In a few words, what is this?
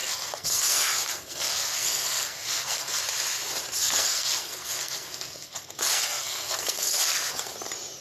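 hand mixing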